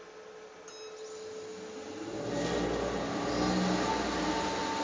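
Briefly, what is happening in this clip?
Old Strömberg 5.5 kW electric motor, run from a Vacon industrial variable frequency drive, starting up and driving a VDF lathe through V-belts.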